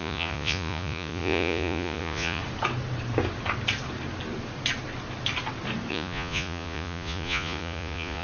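Close-up chewing and wet mouth sounds of a person eating eba and egusi soup by hand: scattered soft smacks and clicks.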